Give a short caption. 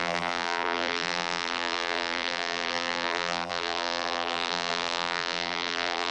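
Chainsaw engine revving up and down, its pitch rising and falling over and over.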